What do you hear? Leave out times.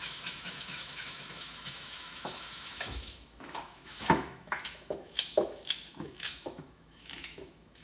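Kitchen tap running steadily as carrots are washed under it.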